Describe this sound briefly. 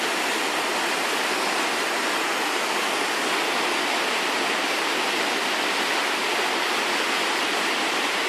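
Floodwater pouring over a river weir: a loud, steady rush of turbulent water.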